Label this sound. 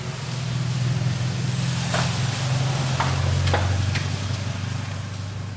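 vehicle engine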